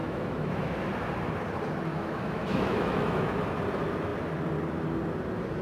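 Steady rumbling hum and noise of an indoor ice hockey rink, with one sharp knock near the middle.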